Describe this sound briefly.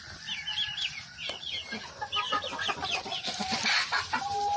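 A flock of backyard chickens clucking and giving short calls over one another as they feed on a bunch of cassava leaves.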